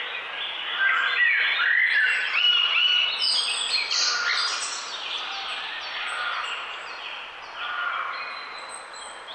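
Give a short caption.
Small songbirds twittering and chirping in bursts of quick, high notes.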